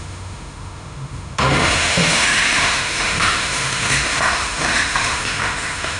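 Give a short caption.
An egg sizzling as it fries in oil in a non-stick frying pan, with a perforated spatula scraping and tapping against the pan as it slides under the egg.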